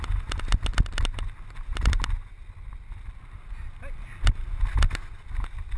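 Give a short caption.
29-inch Scott Scale hardtail mountain bike riding fast downhill on a rough dirt trail: wind rumbling on the microphone, with frequent rattling clicks and knocks from the bike as it bounces over the ground.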